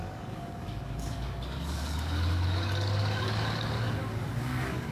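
A motor vehicle passing close by, its engine rumble swelling to a peak midway and fading again, over steady street noise.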